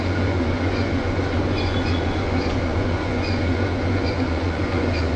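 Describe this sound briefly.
Steady mechanical running noise.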